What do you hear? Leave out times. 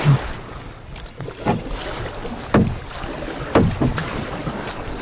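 Aluminium-shafted canoe paddles stroking through water.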